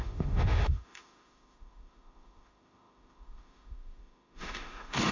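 A brief rustling handling noise at the start, then near quiet, then one sharp, loud bang about five seconds in that dies away over about a second.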